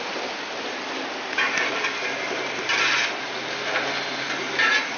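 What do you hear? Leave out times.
HO scale model train running along the track, a steady rushing rattle of its wheels and motor heard from on board.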